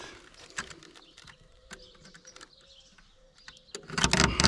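Light clicks and handling sounds, then about four seconds in a cordless reciprocating saw starts up loud, its blade cutting into a corrugated steel roof panel.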